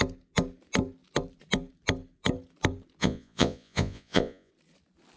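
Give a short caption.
An axe chopping into a log.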